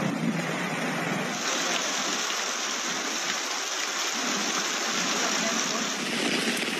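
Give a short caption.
Loud, steady storm noise of typhoon wind, rain and fast-flowing floodwater on phone microphones.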